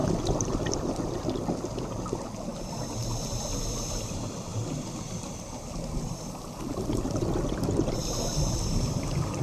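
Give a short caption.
Scuba diver breathing through a regulator underwater.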